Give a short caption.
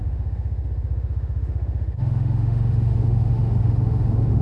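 ATV engine running while riding along, a steady low rumble.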